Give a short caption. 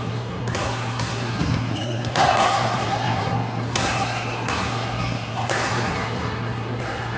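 Badminton hall ambience: sharp racket-on-shuttlecock hits from nearby courts at irregular intervals and a few short squeaks.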